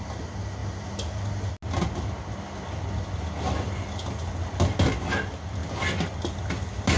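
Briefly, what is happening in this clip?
Beaten egg frying in a black carbon-steel wok over a steady low hum. A few metallic knocks sound as the wok is shifted and tilted on the burner.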